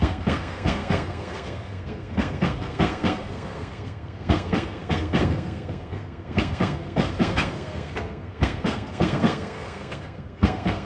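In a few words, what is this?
freight train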